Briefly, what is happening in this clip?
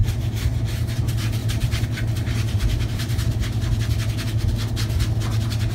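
Paintbrush bristles scrubbing acrylic paint onto canvas in repeated scratchy strokes that come in spells, with a few faint taps. A steady low hum runs underneath.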